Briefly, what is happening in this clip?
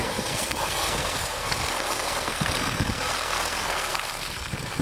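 Opel Campo pickup's 76 hp turbo-diesel engine revving up and easing off repeatedly as the truck drives through mud.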